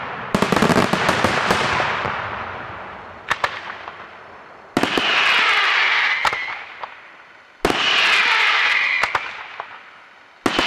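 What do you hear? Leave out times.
Daytime fireworks.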